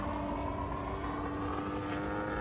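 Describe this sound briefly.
Radio-controlled aerobatic model airplane in flight, its motor and propeller note rising and falling in pitch through manoeuvres.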